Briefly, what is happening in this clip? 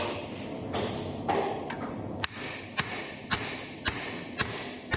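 Hammer blows on a blacksmith's handled top tool pressing into a red-hot steel bar on the anvil. A few softer knocks come first.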